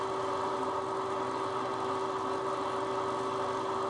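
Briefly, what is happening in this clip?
Knee milling machine's spindle running at its fastest speed, about 2800 RPM, turning a sensitive drill chuck while a small drill bores a hole: a steady machine whine of several fixed tones that does not change.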